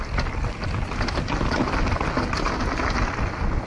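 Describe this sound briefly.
Downhill mountain bike ridden fast over a rough, rocky trail: tyres running over dirt and stones, with continual chain and frame rattle and wind rumbling on the microphone.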